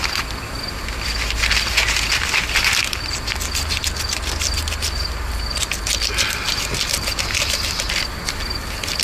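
A knife scraping scales off a carp, in several runs of quick scratchy strokes. Crickets chirp steadily behind it.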